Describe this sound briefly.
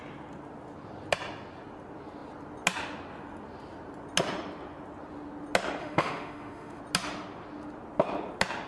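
Hammer blows driving felling wedges into the back cut of a large standing tree, to tip it over.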